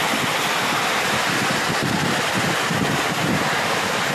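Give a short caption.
Small surf washing onto a sandy beach as a steady hiss, with wind buffeting the microphone in irregular low rumbles.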